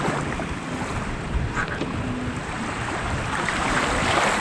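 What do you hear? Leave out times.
Wind buffeting the microphone over the steady wash of breaking surf.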